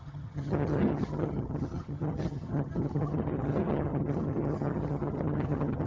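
Wind buffeting the camera microphone, a rough low rumbling noise that gets louder about half a second in and stays steady, with handling noise from the moving camera.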